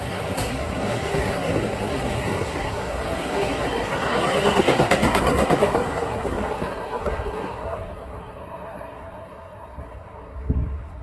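Amtrak passenger train's stainless-steel cars going by, steel wheels clattering rapidly over the rail joints, loudest as the last car, a baggage-dormitory car, passes about four and a half seconds in. The noise then fades steadily as the train pulls away, with a brief low thump near the end.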